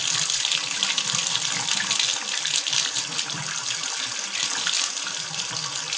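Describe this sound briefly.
Bathtub faucet running, water pouring out in a steady, unbroken stream.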